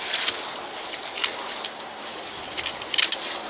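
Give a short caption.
Rustling and light clicks as cord is wrapped and pulled tight around two logs on dry leaf litter.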